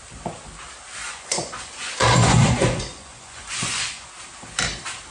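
Kitchen handling sounds: a few light knocks and clicks, with one louder clatter a little past two seconds in, like a cupboard or containers being moved about on the counter.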